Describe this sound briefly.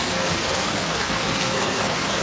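Steady rain falling: an even hiss dotted with small drop ticks. Underneath, a single steady tone is held throughout, an added frequency tone.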